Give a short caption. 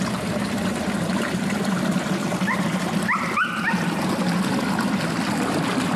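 Spring water trickling steadily out of the base of a travertine rock into a small stream.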